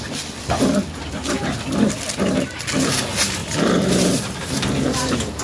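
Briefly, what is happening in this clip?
Belgian Malinois puppies growling in short repeated bursts while tugging on a cord, with scattered scratchy clicks from their scuffling.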